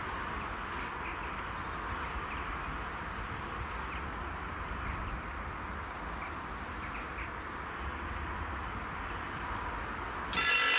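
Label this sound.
crossing bell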